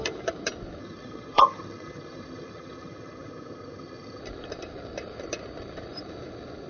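An aluminium mess tin set down on a gas canister stove's pot supports: a few light metal clicks, then one sharp clink about one and a half seconds in. Over a steady low rush of the stove burning, a few faint ticks follow near the middle.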